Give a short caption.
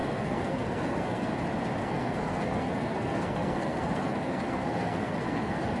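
A tanker's in-line multi-cylinder diesel engine running steadily in the engine room.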